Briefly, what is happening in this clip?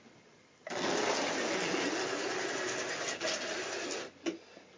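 Tri-ang OO-gauge model diesel locomotive running along the track, its small motor and wheels making a dense whirring rattle.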